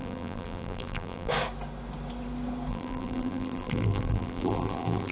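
Computer mouse and keyboard clicks over a steady low hum: one sharp click about a second in, then a cluster of clicks near the end.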